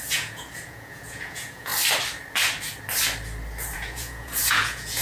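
Curtain rod being wiped down by hand: a handful of short, faint swishing rubs along the rod.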